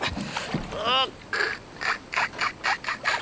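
Fishing reel clicking in a quick, even run of about four or five clicks a second while a hooked bass pulls against the line, after a short voiced exclamation about half a second in.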